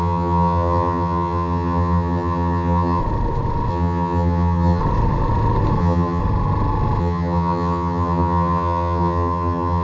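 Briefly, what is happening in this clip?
Motorcycle engine running at an even, steady pace, heard from the rider's seat on a rough dirt road: a low drone and a steady whine that wavers slightly in pitch, over constant road noise.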